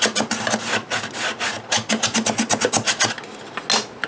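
Ruler rubbing and scraping quickly against cardstock inside a small paper box, pressing the freshly glued base down into the corners. The strokes stop about three and a half seconds in, and a single sharp tap follows near the end.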